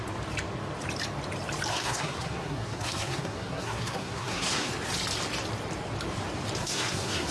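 Water trickling and dripping, with small irregular splashes, from a wet dyed shirt being lifted and handled over a dye bath.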